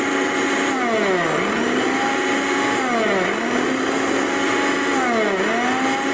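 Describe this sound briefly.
Zunvolt 750 W mixer grinder running with its small stainless steel jar, a steady high motor tone.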